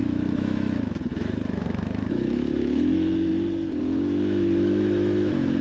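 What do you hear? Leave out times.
KTM 500 XCF-W dirt bike's single-cylinder four-stroke engine running under way, holding a fairly steady pitch.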